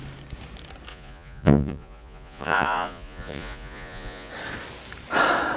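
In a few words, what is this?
metal casting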